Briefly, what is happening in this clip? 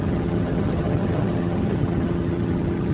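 Rotax 582 two-stroke twin engine and propeller of an X'Air Standard microlight running steadily at cruise power, a constant low drone.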